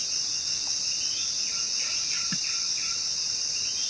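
Steady high-pitched drone of a tropical rainforest insect chorus, faint and unbroken.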